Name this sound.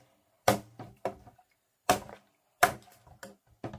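tool strikes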